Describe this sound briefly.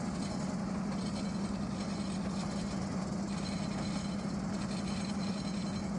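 Small-engine rail cart running steadily along old track, its motor droning with a clattering rattle from the cart riding the rails.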